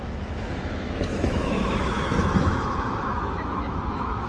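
Diesel coach bus approaching along the road, its engine and tyre noise swelling about one and a half seconds in over a steady low traffic rumble.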